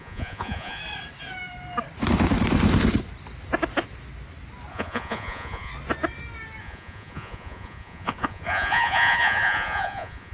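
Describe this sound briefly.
Roosters crowing again and again, with shorter clucking calls between.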